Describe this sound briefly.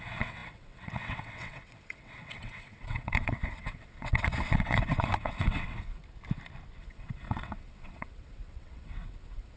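Scattered knocks and rustling as a landed redfish is handled beside a kayak with a lip gripper, with water sloshing against the hull.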